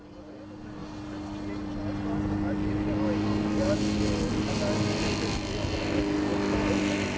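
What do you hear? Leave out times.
Engine and pusher propeller of a large 1:2.5 scale Speed Canard SC-01 model aircraft running at full power on its takeoff roll.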